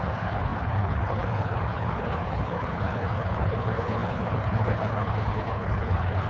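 Steady low engine drone with a constant hum.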